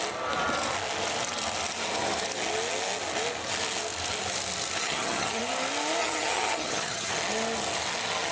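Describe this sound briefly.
Demolition derby cars' engines revving hard as the cars ram and push one another, the pitch rising and falling.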